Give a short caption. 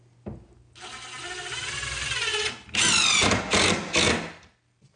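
Cordless drill/driver driving a screw into wood framing.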